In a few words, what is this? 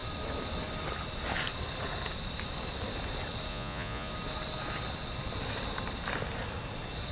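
insects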